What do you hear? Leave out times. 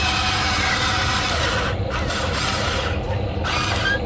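Electric gear motors of a Huina remote-control model excavator whirring and grinding in several bursts as the boom, arm and upper body are driven from the remote.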